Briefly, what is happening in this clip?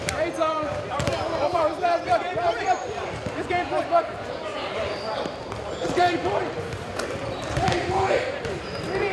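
Basketballs bouncing on a hardwood gym floor, many short sharp thuds, with players' voices and shouts echoing in a large gym hall.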